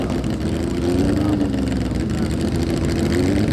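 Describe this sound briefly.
Race and sports car engines running and revving as the cars drive past one after another, the pitch rising and falling several times.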